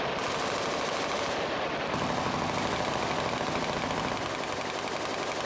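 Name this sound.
machine gun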